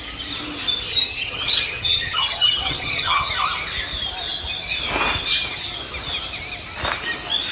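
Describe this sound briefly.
Many birds calling with chirps and whistles in an early-morning chorus, over a steady, pulsing high-pitched chorus of insects.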